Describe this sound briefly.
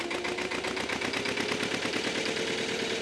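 Air-cooled Lister diesel engine of a narrowboat running with a rapid, even firing beat, its note rising slightly as the engine works to bring the boat to a halt.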